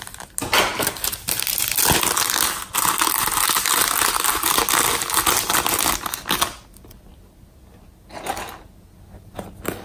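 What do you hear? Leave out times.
Plastic toy containers being opened and handled over a tray of slime, with small beads and glitter tipped in.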